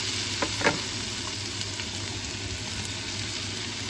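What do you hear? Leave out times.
Vegetables sizzling in hot oil in a nonstick frying pan as broccoli, snow peas and cauliflower are added and stirred.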